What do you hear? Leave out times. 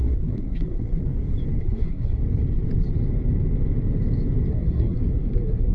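Interior cabin noise of a Mercedes-Benz 814D bus under way: the diesel engine's steady drone mixed with road and tyre noise, with a few brief rattles and clicks from the cabin.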